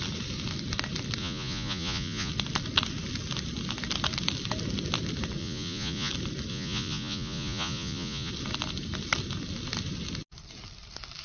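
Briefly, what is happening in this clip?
Trout frying in oil in a skillet: a steady sizzle full of small crackles and pops.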